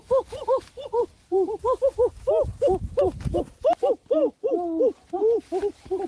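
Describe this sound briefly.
Frogs calling in a chorus: short hooting calls repeat rapidly, several callers overlapping at different pitches.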